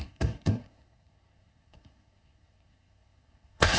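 Brad nailer driving brads to fasten a drawer back: four sharp shots in quick succession, then a louder bang near the end.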